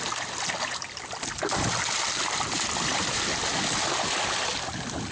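Blue shark thrashing at the surface beside the boat, splashing water. The splashing grows much louder a little under two seconds in and stays heavy until near the end.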